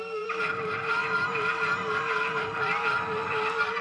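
Live rock band holding out a sustained passage: electric guitars slide and bend notes over a steady, wavering held note. About half a second in, the upper notes swell in more fully.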